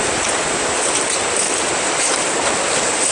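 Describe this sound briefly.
Steady, quiet outdoor background hiss in a wooded clearing.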